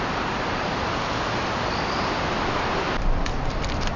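A steady rushing hiss of outdoor background noise cuts off about three seconds in. It is followed by a quick run of crisp, crinkly clicks as a paper stick packet is torn open.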